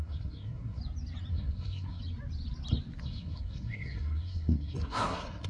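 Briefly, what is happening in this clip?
Many small birds chirping in quick high twitters over a low steady rumble.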